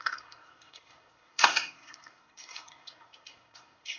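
Metal hand tools clinking and clattering, a string of short scattered knocks with one louder clank about a second in.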